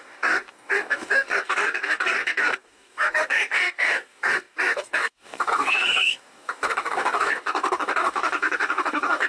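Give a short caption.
Duck call blown at circling ducks: long runs of rapid chattering quacks.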